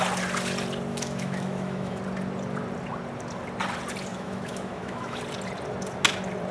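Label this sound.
pool water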